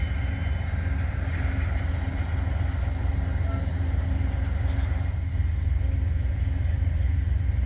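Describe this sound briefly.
Amtrak passenger cars rolling past close by: a steady, loud rumble and clatter of steel wheels on the rails.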